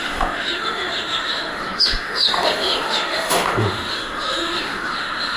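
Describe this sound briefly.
A group of three-week-old chicks cheeping.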